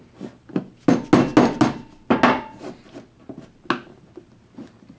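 A mallet tapping a screwdriver to knock through thin plastic in an enclosure wall: a series of sharp knocks, the loudest a handful between about one and two and a half seconds in, followed by lighter taps and clicks.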